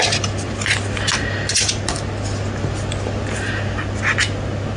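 Matte oracle cards being flipped and laid one on another: a quick run of short card slaps and slides in the first two seconds, then two fainter ones later, over a low steady hum.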